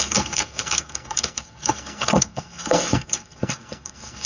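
Plastic Blu-ray cases clicking and knocking against each other as they are taken out and pushed back into a row on a shelf: a quick, irregular run of clacks.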